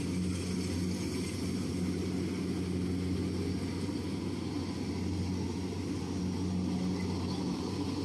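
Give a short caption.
Rice combine harvester's engine running steadily in the distance as it works the paddy field: a continuous low hum.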